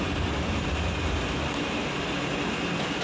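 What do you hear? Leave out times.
Steady rumbling background noise of a commercial kitchen's stove and ventilation.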